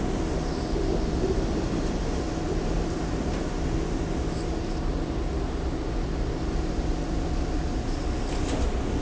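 Toronto subway train running, heard from inside the car: a steady rumble of wheels on rails with a thin steady whine over it and a few faint ticks.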